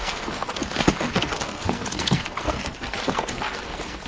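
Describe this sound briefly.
Water splashing and sloshing as a net packed with live cisco is hauled by hand at the water's surface, with many small irregular splashes from the fish thrashing in the mesh.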